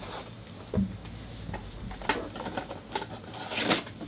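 Hands handling a trading-card box and the packs inside it: scattered light clicks and taps of cardboard, a soft knock about a second in, and a rustle of packaging near the end.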